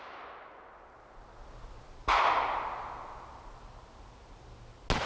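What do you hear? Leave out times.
Six revolver shots from a .357 Magnum revolver and a Taurus Judge loaded with triple-aught buckshot, heard from beside the targets 25 yards downrange.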